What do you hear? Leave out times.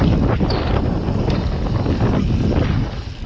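Wind buffeting the microphone of an on-board camera on a mountain bike being ridden on a dirt trail, mixed with irregular rattles and knocks from the bike over rough ground.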